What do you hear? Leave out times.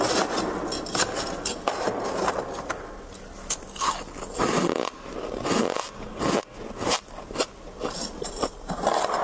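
A metal spoon scraping and digging into thick freezer frost: long stretches of gritty scraping broken by many sharp clicks as the frost breaks away.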